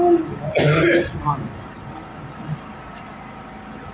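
A man clears his throat once, loudly, about a second in, just after a brief low vocal sound; after that there is only faint background noise.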